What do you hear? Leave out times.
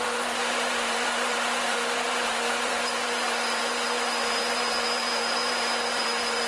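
Laser cutter running while it engraves: a steady rush of its extraction fan and air assist with a constant hum.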